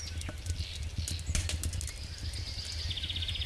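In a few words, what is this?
campfire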